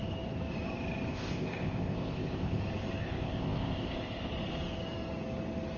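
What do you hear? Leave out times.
Steady mechanical drone of diesel engines and machinery, with a constant whine running through it and a few faint high tones that slide up and down.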